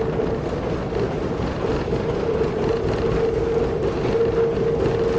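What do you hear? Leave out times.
Nanbu Jūkan Railway KiHa 10 railbus diesel engine pulling away and accelerating on the track.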